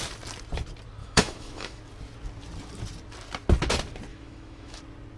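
Hands rummaging through a cardboard box of cloth and plastic bags: rustling and handling noise, with two sharp knocks about one and three and a half seconds in, the second the loudest. A faint steady hum runs underneath.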